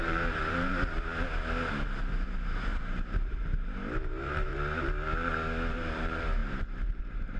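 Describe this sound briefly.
Honda CRF150 dirt bike's four-stroke single-cylinder engine running hard under load, its pitch rising and falling over and over as the throttle is opened and closed through the gears.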